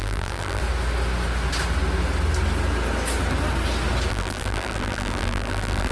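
An engine running steadily with a low drone, with a few faint clicks over it.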